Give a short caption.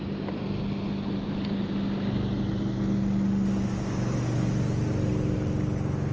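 Motorboat engine droning steadily as a boat passes, its pitch shifting a few times.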